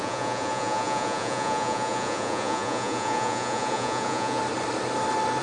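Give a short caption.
Slow-rolling freight wagons passing close by, their wheels squealing on and off.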